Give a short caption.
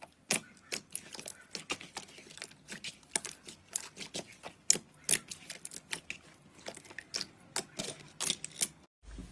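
Hands kneading thick glossy slime, making many quick sticky clicks and pops.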